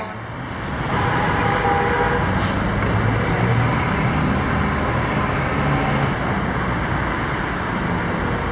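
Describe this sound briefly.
Steady road traffic on a busy multi-lane avenue, cars and trucks passing.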